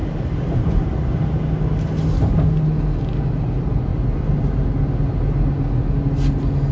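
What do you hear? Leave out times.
Steady car-cabin drone of engine and tyre noise while cruising on an expressway, with a few faint clicks.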